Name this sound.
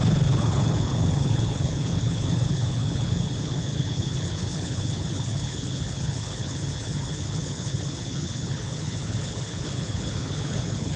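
engine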